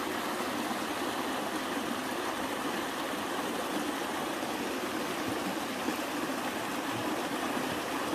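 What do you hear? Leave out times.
Mountain stream cascading down a narrow rock chute into a pool: a steady rushing of falling water that holds even throughout.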